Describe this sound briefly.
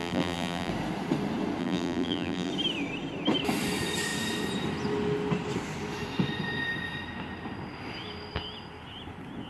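ScotRail Class 158 diesel multiple unit running past, its wheels clicking in a steady rhythm over rail joints and pointwork. Short high wheel squeals come from the curving track, and the engine's low hum fades steadily as the train moves away.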